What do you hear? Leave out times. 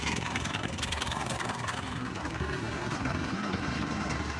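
Radial engines of several North American T-28 Trojan trainers running at low taxi power as the planes roll past one after another, a steady low engine drone with propeller noise.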